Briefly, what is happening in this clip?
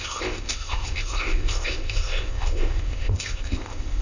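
A metal spoon scraping and scooping freezer frost in a glass dish, with the frost crunching as it is bitten and chewed. Together they make a dense run of small crackles and scrapes, with a few sharper knocks.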